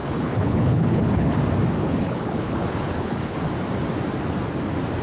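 Sea surf washing onto a rocky, pebbly shore: a steady rush of waves, a little louder about a second in.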